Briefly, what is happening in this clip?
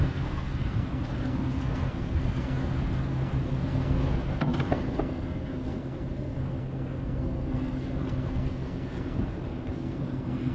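90 HP Johnson outboard motor idling steadily, with wind on the microphone and water noise around the boat.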